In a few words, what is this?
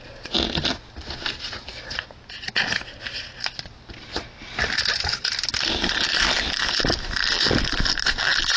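booster pack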